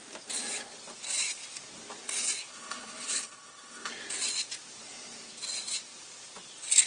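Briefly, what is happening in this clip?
Potatoes being peeled by hand with a small blade.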